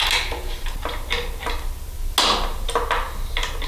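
Irregular sharp clicks and taps of a hand tool working the nuts on a radio's mounting bracket as they are tightened, with one louder knock a little past halfway.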